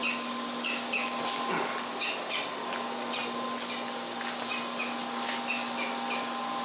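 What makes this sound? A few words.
bird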